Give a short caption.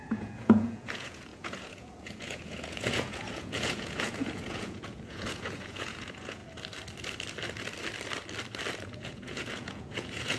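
A thin plastic courier mailer bag being handled and pulled open by hand: continuous irregular crinkling and crackling.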